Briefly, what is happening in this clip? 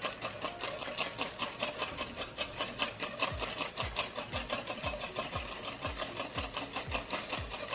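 Metal wire whisk beating egg whites in a stainless steel bowl.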